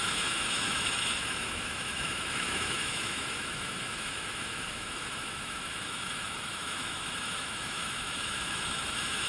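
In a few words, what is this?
surf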